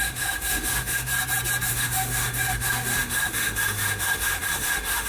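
A polishing strip pulled rapidly back and forth, shoe-shine style, around a silver coin ring on a wooden mandrel: steady rubbing strokes in a fast, even rhythm.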